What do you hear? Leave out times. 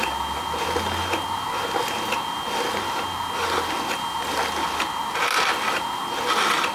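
Hand-cranked paper automaton running: its cardboard crank, cams and followers rub and click in a loose rhythm as the figures' heads bob and their mouths open and shut.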